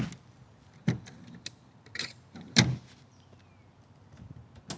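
A handful of sharp clicks and clunks as a Subaru Baja's rear latch is worked and its cargo-bed cover is opened. The loudest clunk comes just under three seconds in.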